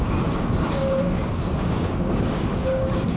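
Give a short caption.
Tram running along the track: a steady rumble and hiss of wheels on rails, with scattered clicks as the wheels pass over rail joints.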